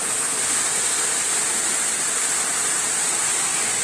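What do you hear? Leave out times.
Rainwater runoff pouring from a pipe into a deep open well.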